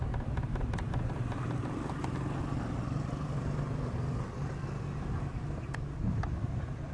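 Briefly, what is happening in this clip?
Steady low outdoor rumble.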